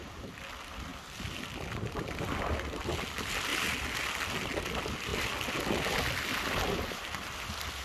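Heavy rain falling steadily, with wind buffeting the microphone in a low rumble; the downpour grows louder about one and a half seconds in.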